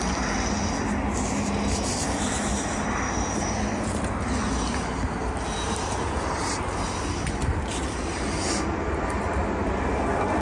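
Jet airliners taking off from a nearby runway: a steady, even rumble with no distinct events.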